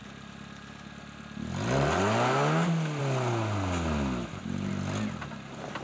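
Suzuki Samurai rock crawler's engine climbing under load, revved up and back down in one long rise and fall about one and a half seconds in, then a shorter rev, otherwise running low near idle.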